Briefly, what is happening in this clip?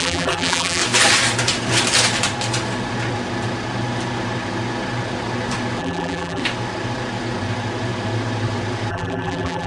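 Spray painting at work: short hisses of aerosol paint cans, with sharp knocks and clatter of cans and tools against the surface, over a steady hum.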